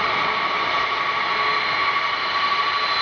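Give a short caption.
Airbus A330-300's Pratt & Whitney PW4000 turbofans running with a steady jet whine as the airliner taxis.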